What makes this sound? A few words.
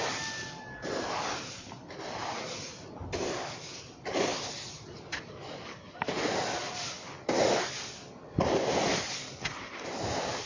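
rice grains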